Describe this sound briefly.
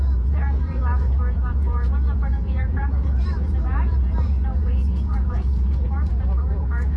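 Steady low rumble inside the cabin of a Boeing 737 MAX 8 during pushback and engine start, with passengers talking indistinctly in the background.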